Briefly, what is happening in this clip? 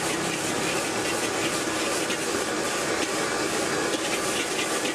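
Stir-frying in a wok over a gas burner: a metal ladle scraping and clinking against the wok while vegetables sizzle, over the steady rush of the burner flame.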